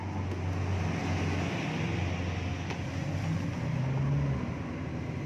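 Steady background rumble with a hiss over it, swelling slightly in the middle.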